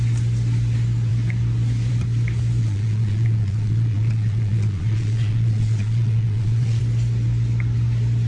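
A loud, steady low hum with no change in pitch, over a few faint light taps of a bingo dauber stamping a paper card.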